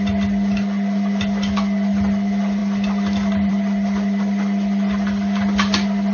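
Front-loading washing machine running: a steady hum over a low, uneven rumble from the turning drum, with a few light taps as a cat paws at the glass door.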